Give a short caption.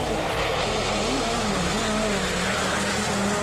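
Rally car engine revving hard, its pitch climbing, dropping and climbing again with throttle lifts and gear changes.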